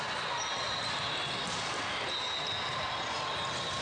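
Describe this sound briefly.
Steady din of a large hall during a volleyball tournament: volleyballs being hit and bouncing on many courts, with scattered knocks and a mix of voices, echoing in the big room.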